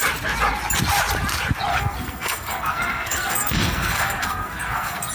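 Siberian huskies giving short barks and yips while they chase and play, with scuffling and a louder thump about three and a half seconds in.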